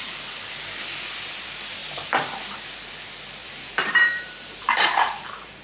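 Chicken thighs sizzling in a frying pan, the white wine just poured in bubbling on high heat, with a metal ladle clinking against the pan a few times in the second half, one clink ringing briefly.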